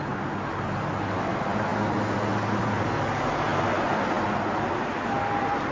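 Steady road traffic noise with a low engine hum that swells slightly in the middle.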